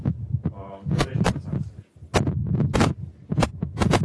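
A man's lecture speech, muffled and broken up, over a loud low electrical hum, with sharp clicks scattered through it.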